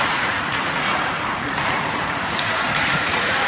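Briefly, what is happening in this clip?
Ice hockey rink during play: a steady hiss of skates on the ice mixed with arena noise, with a few faint knocks.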